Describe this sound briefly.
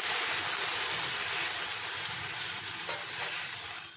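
Milk poured into a hot pan of ghee-fried vermicelli, hissing and sizzling as it meets the hot fat.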